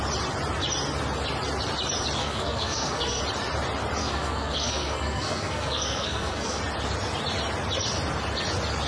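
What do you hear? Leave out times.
Small birds chirping continuously in short, rapid, high calls, over a steady low rumble of outdoor background noise.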